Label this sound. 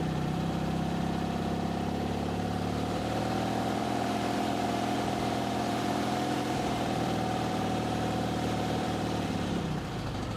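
car engine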